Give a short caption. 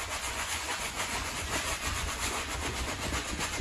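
Wide flat paintbrush scrubbing acrylic paint back and forth over a stretched canvas textured with crumpled aluminium foil.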